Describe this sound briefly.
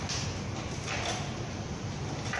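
Scattered clicks, scrapes and knocks of hand tools and metal parts being worked on a Toyota 2TR engine during dismantling.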